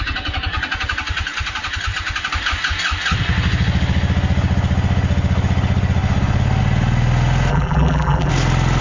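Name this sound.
ATV engine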